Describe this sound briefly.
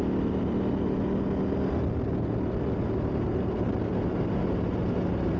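KTM 890 Adventure R's parallel-twin engine running at cruising speed, with a steady rush of wind noise.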